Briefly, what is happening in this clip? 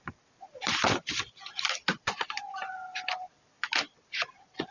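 Paper instruction sheet rustling and crinkling in irregular bursts as it is unfolded and handled, with a few sharp clicks and knocks.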